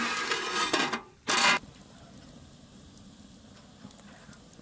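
Metal lid of a large aluminium cooking pot set down onto the pot with a ringing metallic clatter, then a second short clatter about one and a half seconds in. Afterwards a wood fire crackles faintly under the pot.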